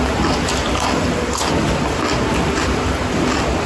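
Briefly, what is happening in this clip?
Chewing and crunching of raw cucumber, with many irregular sharp crackles and wet mouth clicks.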